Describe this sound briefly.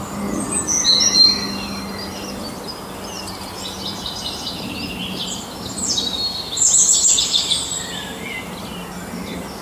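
Songbirds singing in four short, bright bursts of high chirps and whistles.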